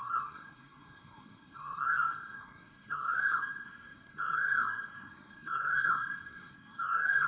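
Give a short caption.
Asian koel calling.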